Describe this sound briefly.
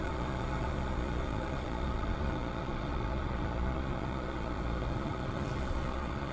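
Steady low rumble and hiss of an idling car engine, heard from inside the car's cabin.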